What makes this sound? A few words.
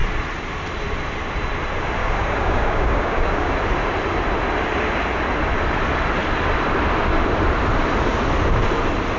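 jet engine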